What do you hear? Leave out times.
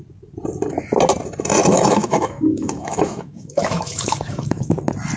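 Wet granite grinding stone (ammikkal) in use: the stone roller is rocked and scraped across the water-slick slab, giving irregular grinding, knocking and squelching sounds.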